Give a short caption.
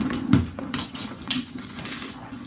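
Hands tearing open a toy's packaging: an irregular run of crackling, ripping and clicking, with a few louder knocks.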